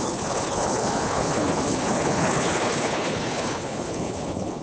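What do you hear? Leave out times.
Surf washing onto a sandy beach.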